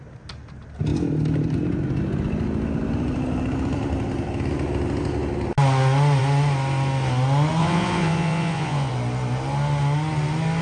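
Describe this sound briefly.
Gasoline chainsaw running at high revs and cutting into a large log, its engine pitch dipping and recovering under load.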